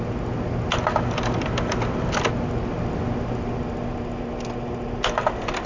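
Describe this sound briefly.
Slide projector changing slides.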